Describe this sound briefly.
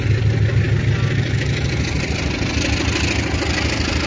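Diesel locomotive passing at close range while hauling passenger coaches.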